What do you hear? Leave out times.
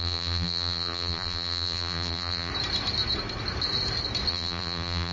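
Crickets trilling in a steady high-pitched chorus, a fast shimmering pulse that never lets up. A low rumble of wind sits underneath.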